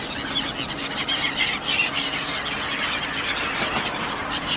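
A large flock of gulls calling: many short, high cries overlapping in a continuous chatter, over a steady low rumble.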